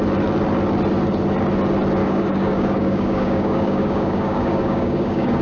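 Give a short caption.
Propeller fighter plane's piston engine droning loudly and steadily in flight during aerobatic test manoeuvres.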